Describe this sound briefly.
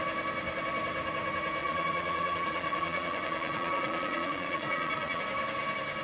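Industrial machinery running steadily in a machine shop.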